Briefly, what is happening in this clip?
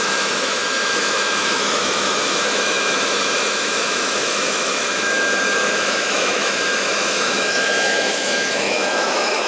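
Corded electric leaf blower running flat out with a steady rushing whine, blasting leaves and grit out of a car engine bay.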